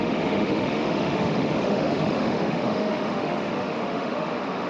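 Surf of a rough sea breaking on the shore, a steady rush of waves.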